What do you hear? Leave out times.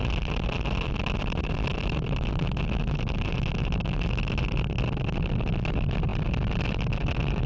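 Falcon 9 first-stage engines firing during ascent.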